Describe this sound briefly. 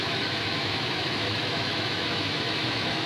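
Steady rushing noise of the forge's fan, the constant background of a working coal forge.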